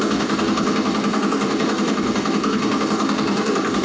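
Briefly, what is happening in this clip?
Ricoma MT-2002-8S multi-needle embroidery machine stitching at speed, a fast, even run of needle strikes that keeps up steadily.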